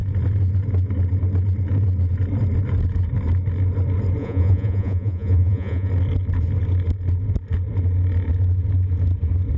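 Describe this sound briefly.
Steady, loud low rumble of wind buffeting and road vibration on a seat-post-mounted GoPro Hero 2 on a moving bicycle in strong wind, with the engines of city buses, vans and taxis close by.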